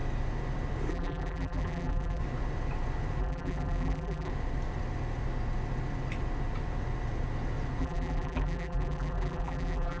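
Steady low hum and hiss of background noise with a faint steady whine, and a few faint clicks.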